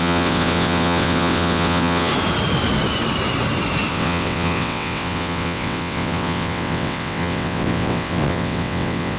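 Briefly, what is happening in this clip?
F/A-18 fighter's jet engines running with a loud, steady roar and a high turbine whine.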